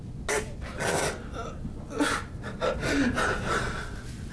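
A man sobbing in a series of ragged, gasping breaths and sniffs.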